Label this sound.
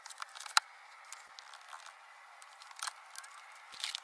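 casting sand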